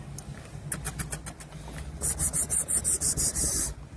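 Quick scratchy rubbing close to the microphone, scattered at first and then a fast run of strokes for most of the second half, over the steady low hum of a car's cabin.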